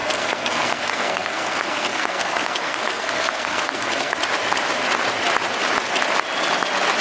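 Large football stadium crowd applauding: a dense, steady din of many hands clapping at once.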